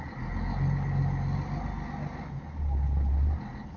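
Scania N113DRB bus's rear-mounted 11-litre six-cylinder diesel heard from inside the passenger saloon as the bus moves. Its deep rumble swells and eases three times.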